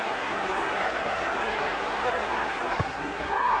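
Football stadium crowd: a steady wash of many voices at a constant level.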